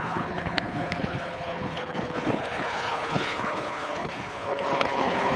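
Fire engine siren sounding, its many-toned wail falling slowly in pitch throughout.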